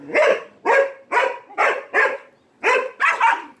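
Aspin dog barking about eight times in quick succession during rough play.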